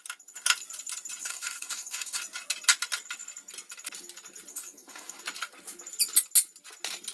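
Hand tools working on the rusty metal of a Honda Super Cub's rear end: irregular metal clicks, taps and scrapes, with a few louder knocks.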